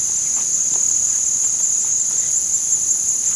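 Insect chorus in woodland: a steady, unbroken high-pitched trill, with a few faint soft steps or rustles in the undergrowth.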